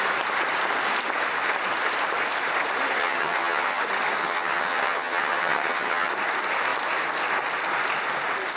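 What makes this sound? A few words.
applause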